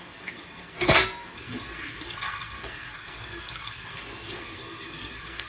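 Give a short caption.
Plates, steel pots and pans clinking and knocking against each other as they are handled in a stainless steel sink and set into a dishwasher's wire racks.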